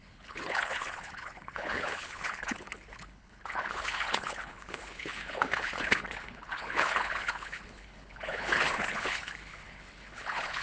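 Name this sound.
footsteps in water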